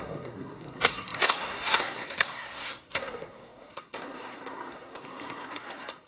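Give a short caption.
Skateboard wheels rolling on concrete.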